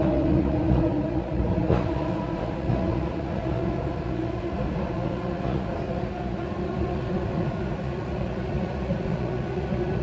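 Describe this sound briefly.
ET2M electric multiple unit running, heard from inside the passenger car.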